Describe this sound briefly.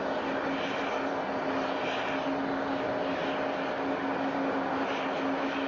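Airliner engines running, a steady noisy rush with a low hum in it.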